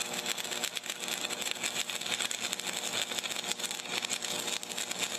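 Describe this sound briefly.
Stick-welding arc of a 3/32-inch 6013 electrode on DC electrode positive at about 65 amps, laying a bead on 14-gauge sheet steel.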